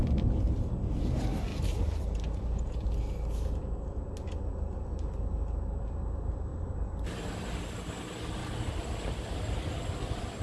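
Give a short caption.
Toyota Corolla driving, heard from inside the cabin: a steady low engine and road rumble.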